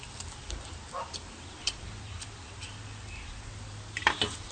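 Bricks knocking lightly against each other as they are stacked by hand: a few scattered clicks, then a louder clatter of several knocks about four seconds in.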